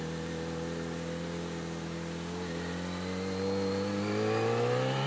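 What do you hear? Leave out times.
Yamaha XJ6's 600 cc inline-four engine accelerating through the gears.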